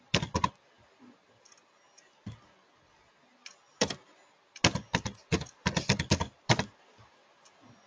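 Computer keyboard typing: a short run of keystrokes just after the start, a couple of single key presses, then a longer run of fast keystrokes in the second half.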